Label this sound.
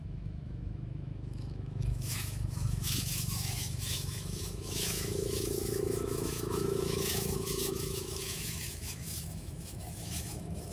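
scraping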